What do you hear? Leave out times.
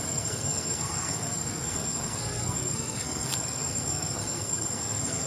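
Steady, high-pitched drone of insects, a continuous shrill tone that holds unbroken over faint outdoor background hiss.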